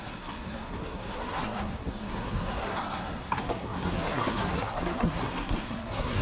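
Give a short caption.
Wind buffeting the microphone over a steady low rumble and open-water wash around a drifting fishing boat.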